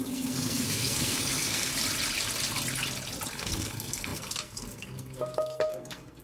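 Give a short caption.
Kitchen tap running into a sink, the water splashing steadily.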